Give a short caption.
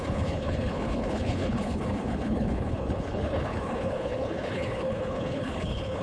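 Double-stack intermodal freight train rolling past: a steady, loud rumble and clatter of well-car wheels on the rails.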